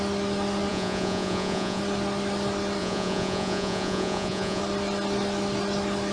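CNC mill spindle running steadily while boring a titanium keycap under flood coolant: an even hum with a few constant tones over a hiss of spraying coolant.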